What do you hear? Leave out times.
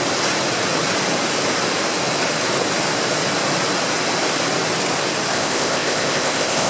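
Tidal rapids rushing steadily, with whitewater breaking over a large standing wave during a strong tidal exchange.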